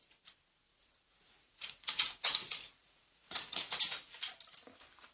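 Hand tools being handled off-camera: two bouts of light, quick clicking and rattling, each about a second long.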